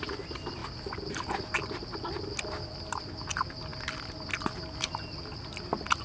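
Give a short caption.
Close-up eating sounds: chewing, lip-smacking and sharp crackles as crisp roast pig-head skin and meat are torn and bitten, over a steady high-pitched insect buzz.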